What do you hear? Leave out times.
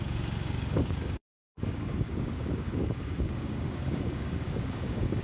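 Wind buffeting the microphone over road and engine noise from a vehicle moving along a street, with a low, gusty rumble.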